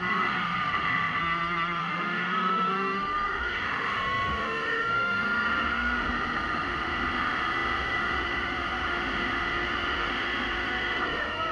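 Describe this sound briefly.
Racing go-kart engine running hard, its pitch climbing steadily as the kart gathers speed.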